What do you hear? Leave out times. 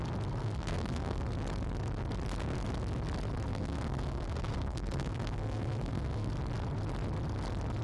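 Steady, loud wind rumble on the microphone of a camera mounted on a moving road bike, the constant noise of riding at speed in a group.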